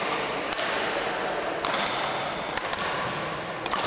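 Badminton rackets hitting a shuttlecock in a rally, several sharp hits about a second apart, echoing in a large sports hall.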